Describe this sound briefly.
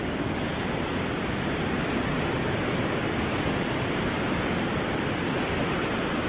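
Ocean surf breaking and washing around rocks: a steady, even rushing noise.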